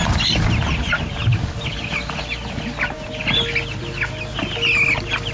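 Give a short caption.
A flock of chickens calling, many short, falling peeps and clucks overlapping without a break.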